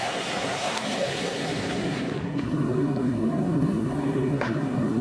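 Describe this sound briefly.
A hydraulic forging press whines steadily.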